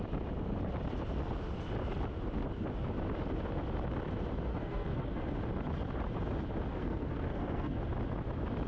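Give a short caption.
Steady wind buffeting the microphone of a moving vehicle, over a continuous rumble of road and traffic noise.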